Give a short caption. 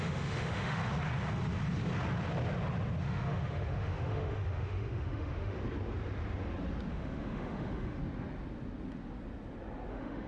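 Twin jet engines of a Boeing 737 spooling up to takeoff thrust with a rising whine.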